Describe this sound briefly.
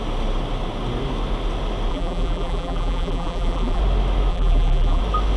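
Car running at low speed, heard from inside the cabin: a steady low engine and road rumble.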